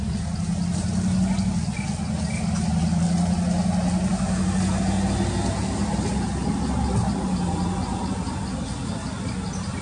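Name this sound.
engine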